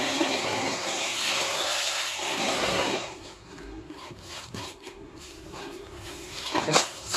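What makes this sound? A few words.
plastic packaging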